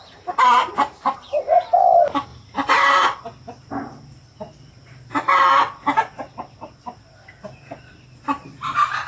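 A caged spotted dove gives short low coos, mixed with louder, harsher calls from chickens: three loud squawks and a hoarse crow-like call near the end. Scattered light clicks come in between.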